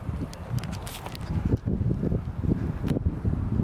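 Wind rumbling on a handheld camera's microphone, with a few short knocks and clicks from the camera being carried.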